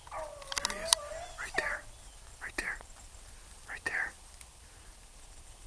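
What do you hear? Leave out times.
Beagles baying on a rabbit's track.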